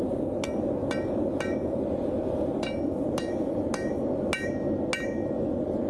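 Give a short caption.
Hand hammer blows on a steel anvil as hot steel stock is flattened.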